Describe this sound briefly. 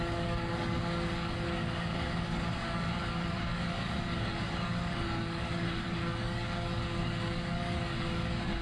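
New Holland tractors and a trailed JF forage harvester at work, picking up and chopping grass from a windrow and blowing it into a silage trailer. A steady drone of engines and machinery with a few held humming tones that do not change.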